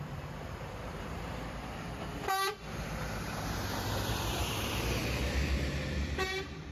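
Heavy diesel lorry hauling a low-loader trailer drives slowly past, its engine rumble and tyre noise growing louder as it comes close. A horn gives two short toots, one about two seconds in and one near the end.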